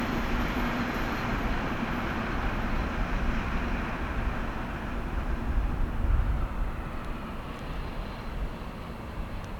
Köln West, freight train
freight train at night, station köln west. these trains can be heard all night in this area.